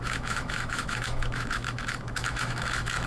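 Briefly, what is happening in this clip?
A new, heavily lubed QiYi Wushuang M 5x5 speedcube being turned continuously by hand: fast, irregular clicking and scratchy plastic layer turns. The inner layers sound sandy, as a cube does on its first turns out of the box before it is broken in.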